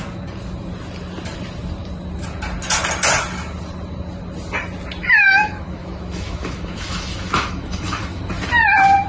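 Domestic cat meowing twice, the first call louder, each dropping in pitch at the end. A few short rustles come about two and a half seconds in.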